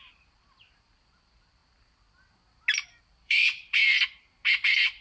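Male black francolin calling: a short note about two and a half seconds in, then four loud rasping notes in two pairs.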